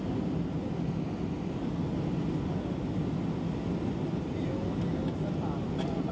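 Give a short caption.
Steady cabin noise of a jet airliner in its climb after takeoff: an even, low rumble of engines and airflow heard from inside the passenger cabin.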